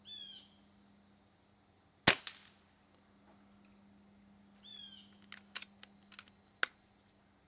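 AirVenturi AvengeX Tactical .22 PCP air rifle firing one shot: a single sharp crack about one and a half seconds in, the loudest sound, with a short ring after it. A run of quick sharp clicks follows about three seconds later.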